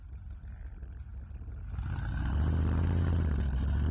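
Full-size SUV's engine rising to high revs about two seconds in and held there under heavy load, as it tows a trailer with a Jeep up a sand dune with its tyres spinning in the sand.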